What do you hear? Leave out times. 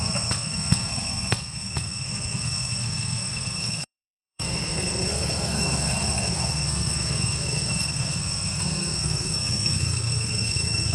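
Steady outdoor background: a low rumble with a constant high-pitched drone of steady tones on top.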